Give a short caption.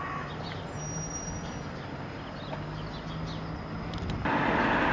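Road traffic noise: a steady engine hum.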